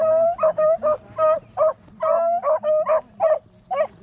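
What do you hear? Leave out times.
Beagle hound baying on a trail.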